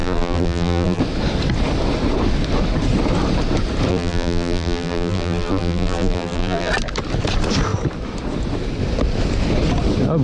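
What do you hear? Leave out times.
Wind rushing over the camera microphone and tyres rolling through snow as a mountain bike is ridden along a snowy trail.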